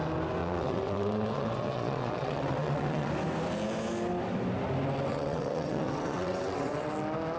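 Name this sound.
race cars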